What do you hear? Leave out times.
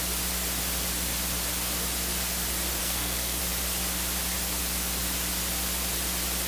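Steady electrical hiss with a low mains hum from the sound feed.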